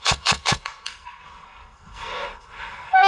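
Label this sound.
horn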